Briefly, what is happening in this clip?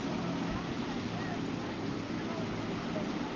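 Steady rush of water pumped at speed up the sloped surface of an artificial sheet-wave surf ride, breaking into white water.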